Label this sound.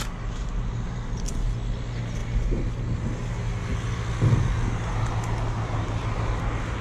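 pruning saw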